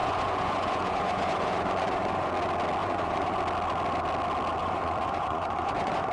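Suzuki Bandit motorcycle's inline-four engine running steadily at freeway cruising speed. It sits under a loud, even rush of wind and road noise on the bike-mounted camera.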